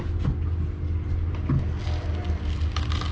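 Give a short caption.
Granular bonsai soil pouring from a plastic jug into a plastic tub: a few light knocks as the jug is handled.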